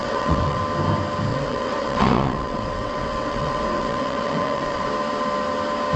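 A steady mechanical hum, holding a couple of fixed tones over a hiss, runs through. Over it come knocks and clunks of work inside a steel boat hull, with one sharp knock about two seconds in.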